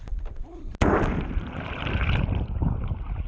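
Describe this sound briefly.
Pool water splashing and sloshing around a swimming West Highland White Terrier, heard close at the water's surface.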